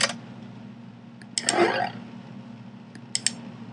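Sharp clicks from a laptop being operated: two near the start and two more near the end, with a short rustle of handling noise between them. A steady low hum runs under it all.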